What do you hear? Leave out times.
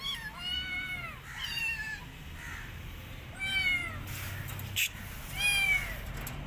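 A kitten meowing over and over, about a dozen short high calls that each rise and fall in pitch: the calls of a kitten trying to get out through a fence.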